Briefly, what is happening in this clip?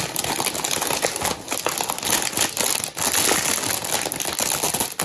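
Crinkly plastic snack bag being pulled and torn open and handled, with dense crackling and crinkling that stops only in short pauses.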